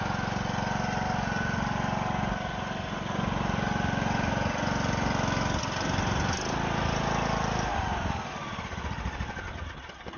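John Deere LA115 riding mower engine running steadily, then dropping in pitch and winding down to a stop about eight and a half to nine and a half seconds in.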